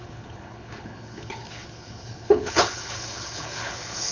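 Busy kitchen work over a low steady hum of kitchen equipment: metal kitchenware clanks a couple of times about two and a half seconds in, followed by a steady hiss.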